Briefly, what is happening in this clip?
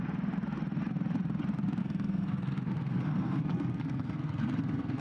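Steady, loud, low engine drone with no change in pitch or level.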